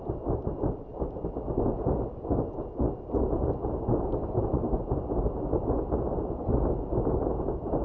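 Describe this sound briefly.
Loud, continuous rumbling noise that starts abruptly and fluctuates without a break, with a faint steady high whine above it.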